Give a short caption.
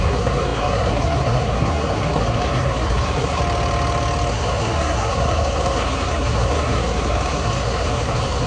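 A jet fuel truck's engine idling steadily with the hood open, a constant multi-pitched hum over a low rumble.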